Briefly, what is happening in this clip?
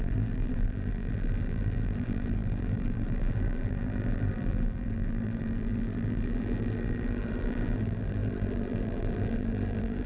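Scion FR-S's 2.0-litre flat-four engine pulling hard at track speed, heard from inside the cabin over steady road and tyre noise. Its pitch climbs under acceleration several times, with a fitted drop-in intake filter and a stage 1 tune.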